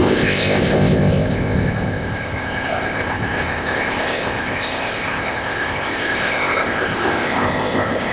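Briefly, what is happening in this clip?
Freight train wagons rolling past close by: wheels rumbling and clacking over the rails, with a steady high wheel squeal.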